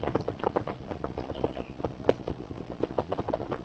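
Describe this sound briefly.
Raindrops tapping irregularly and fairly quickly near the microphone, over a soft steady rain hiss.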